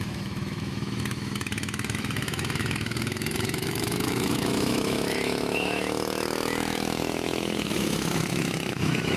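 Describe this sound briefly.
Several modified flathead kart engines racing around a dirt oval, a steady mix of engine notes that drifts up and down in pitch as the karts circle.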